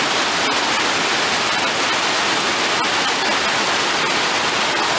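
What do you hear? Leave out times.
Heavy rain pouring down steadily: a dense, even hiss of falling water, with faint ticks of single drops here and there.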